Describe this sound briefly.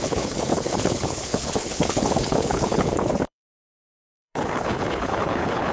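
Wind buffeting the microphone of a phone mounted on a BMX bike riding fast down a dirt trail, mixed with tyre noise on the dirt and scattered knocks and rattles from the bike over bumps.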